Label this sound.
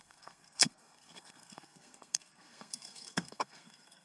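ice axe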